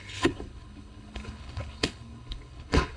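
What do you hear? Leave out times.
Hands handling trading cards: a few light, sharp taps and clicks as the cards are squared and set down.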